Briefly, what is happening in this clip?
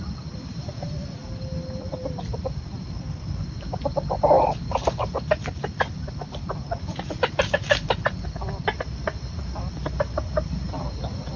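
Wild red junglefowl clucking in faint runs of short, quick calls.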